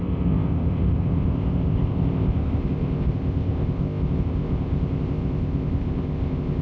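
Steady cabin noise inside an Airbus A319 on approach: an even, loud rush of airflow and jet engine noise heard from a window seat over the wing.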